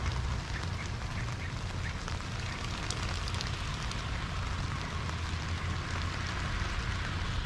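Steady rain hiss with scattered small ticks of drops, over a heavy low rumble of wind buffeting the microphone.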